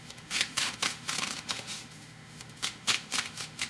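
A tarot deck being shuffled by hand: quick papery flicks and snaps of the cards in two spells, the first about half a second in and the second about three seconds in, with a short lull between.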